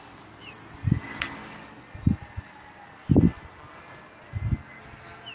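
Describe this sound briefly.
Birds calling.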